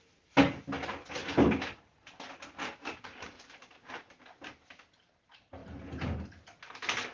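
Food containers and plastic packaging being handled: two loud knocks about a second apart near the start, then a run of small clicks and crinkling.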